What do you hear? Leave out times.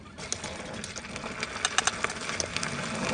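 Food frying in oil in a steel pot, a steady sizzle, with sharp clicks and scrapes of a spatula against the pot, in several stretches.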